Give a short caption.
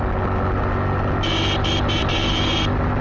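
A small single-cylinder commuter motorcycle's engine runs under way.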